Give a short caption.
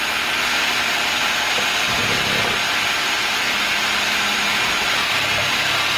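Electric food processor running steadily as carrots and celery are pushed through its feed tube and shredded.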